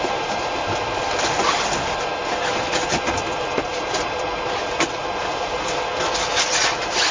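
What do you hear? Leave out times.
Boeing 777-200 flight deck powering up on APU electrical power.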